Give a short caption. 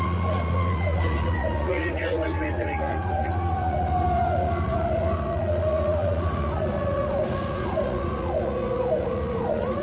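Federal Q mechanical siren of a fire rescue truck, heard from inside the cab.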